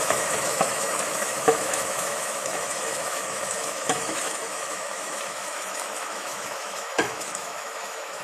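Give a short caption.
Ground chilli paste sizzling as it goes into hot mustard oil with fried spices in a pan, the sizzle slowly dying down, broken by a few sharp clicks.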